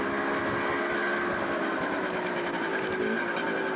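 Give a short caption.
Motor scooter engine running steadily as it is ridden, its pitch shifting slightly now and then.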